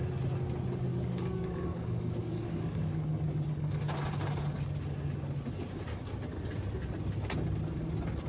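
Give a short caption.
Bus engine running steadily while driving, heard from inside the cab, with the road noise under it.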